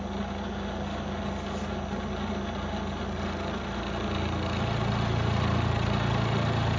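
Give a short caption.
Bridgeport milling machine spindle turning a reground three-quarter-inch end mill that is cutting an aluminium block at a slow finishing feed.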